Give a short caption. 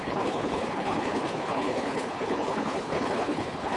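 An express passenger train runs through the station at speed, its coaches clattering rhythmically over the rail joints in a dense, steady rush of wheel and track noise.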